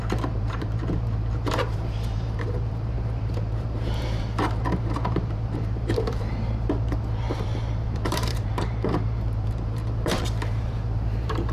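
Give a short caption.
Irregular small clicks and taps of plastic parts and wiring being handled inside the opened SEBO C3.1 canister vacuum, as its control circuit board is worked loose.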